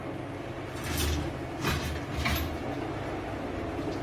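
A steady low hum in a kitchen, with a few soft knocks about one, two and two and a half seconds in.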